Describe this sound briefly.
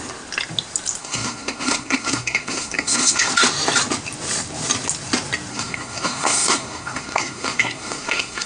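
Close-up chewing of a breaded, deep-fried chicken strip: many small crunches and chewing noises throughout.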